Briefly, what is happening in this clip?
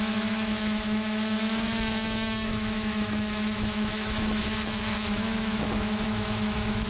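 RC hexacopter's electric motors and propellers buzzing steadily in flight, heard up close from the craft itself, the pitch shifting slightly now and then.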